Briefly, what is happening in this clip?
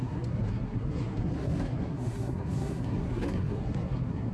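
Car cabin noise while driving: a steady low rumble of engine and tyres on the road, with a few short knocks.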